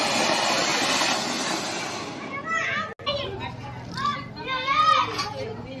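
A ground fountain firework (anar) spraying sparks with a steady hiss that fades out about two seconds in. Children's voices follow in the second half.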